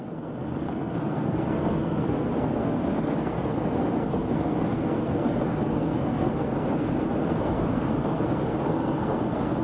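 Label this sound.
airliner cabin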